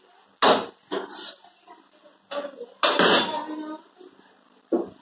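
Kitchen utensils knocking and clattering: about five sharp knocks, the loudest about half a second in, and a longer clatter about three seconds in.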